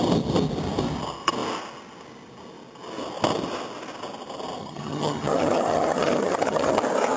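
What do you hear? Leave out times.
Skateboard wheels rolling on concrete pavement.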